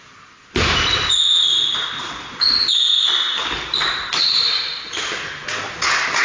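Table tennis rally: a plastic ball clicking back and forth off bats and table in quick succession, starting suddenly about half a second in. Each hit gives a short high-pitched ping, about two hits a second.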